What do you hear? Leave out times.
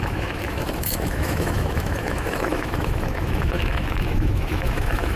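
Wind rumbling on the microphone during a bicycle ride.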